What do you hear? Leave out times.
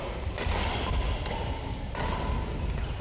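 Badminton rackets striking a shuttlecock in a doubles rally.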